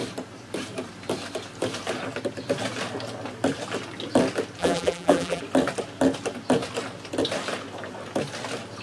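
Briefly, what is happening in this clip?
Hand-operated plunger transfer pump drawing petrol from a jerrycan and pushing it through a hose into a plastic can: a rapid, uneven series of short pump-stroke sounds.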